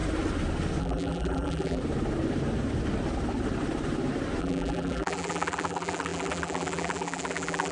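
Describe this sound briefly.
MH-60S Nighthawk helicopter's twin turboshaft engines and rotor running steadily as it hovers with a sling load.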